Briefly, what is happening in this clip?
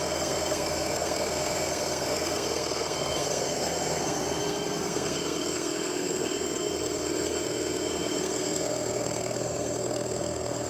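Caterpillar C4.4 four-cylinder diesel engine running steadily on a stand, with a high whine over the engine note.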